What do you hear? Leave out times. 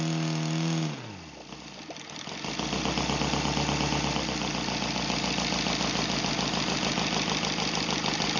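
O.S. FT300 Super Gemini flat-twin four-stroke glow model engine swinging a propeller.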